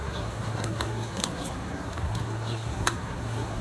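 Thick plastic vacuum-pack bag crinkling as it is handled and slit open with a knife, with a couple of sharp ticks, over a steady low hum.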